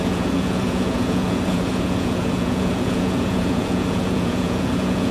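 Window air conditioner running: a steady, even hum with no changes.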